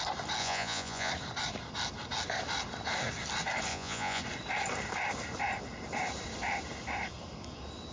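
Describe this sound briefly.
Boston terrier panting hard in quick rhythmic breaths after chasing a tennis ball.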